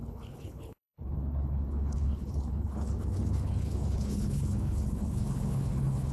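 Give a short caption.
Garden hose spray nozzle spraying water steadily onto vegetable beds, a continuous wash of water over a strong low rumble on the microphone.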